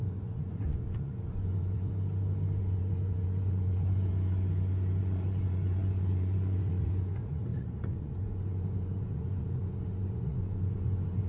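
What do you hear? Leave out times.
John Deere 200LC (Hitachi EX200) excavator's diesel engine running steadily under hydraulic load as the boom and bucket work.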